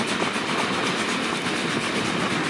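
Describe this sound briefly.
Train hauled by the steam locomotive 01 202, heard from an open carriage window while running at speed: a steady rush of running noise and wind with the clickety-clack of wheels on the rails.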